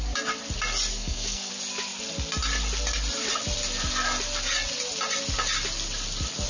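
Marinated chicken pieces sizzling and frying in hot oil with fried onions in a kadai, a steady hiss that grows brighter partway through. Utensils scrape and knock against the pan throughout.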